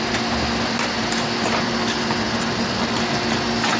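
Hands handling a cardboard toy box with a clear plastic window: one sharp click about a second in, then scattered lighter clicks and crinkles near the end, over a steady low background hum.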